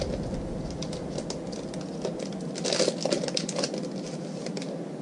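Foil trading-card pack wrapper crinkling and crackling in the hands as it is opened and the cards are worked out, a thick cluster of crinkles about three seconds in.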